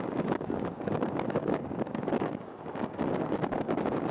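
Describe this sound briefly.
Strong gusty wind buffeting the microphone, a loud rough rumble that surges and eases.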